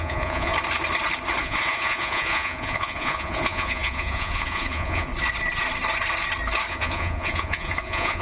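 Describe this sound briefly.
Rally car driven hard on a special stage, heard from inside the cabin: the engine and drivetrain run loud and steady under the tyre and road noise.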